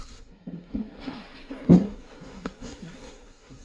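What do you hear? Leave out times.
Footsteps and handling of debris on wooden floors littered with broken glass, paper and boxes: irregular crunches, knocks and clatters.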